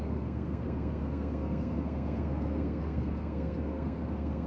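Steady cabin noise of an Airbus A319 in cruise: engine and airflow drone heard inside the cabin, a dense low rumble with a faint steady hum above it.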